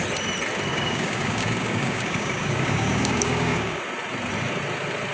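Engine lathe running with a hydraulic screw shaft turning in its four-jaw chuck while the tool undercuts it before spray welding: a steady mechanical running noise with a low hum that drops away about four seconds in.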